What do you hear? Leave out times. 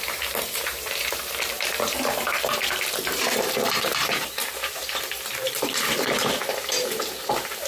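Metal spatula scraping and clinking in a kadai of hot oil and against a steel plate as fried small fish are lifted out, with the oil sizzling.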